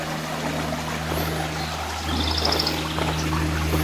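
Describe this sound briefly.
A small creek trickling and splashing over rocks, with birds calling over it.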